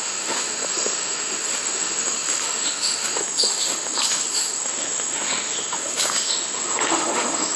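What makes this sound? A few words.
insects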